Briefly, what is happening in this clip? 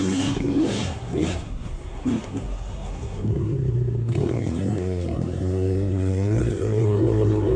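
Off-road motorcycle engines revving hard and easing off again and again while climbing steep dirt hills, across several cut-together clips.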